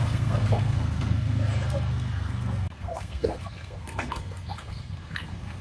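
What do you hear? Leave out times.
River water splashing and sloshing in irregular small splashes as a man scrubs and splashes a large elephant lying in a shallow river. A low steady hum.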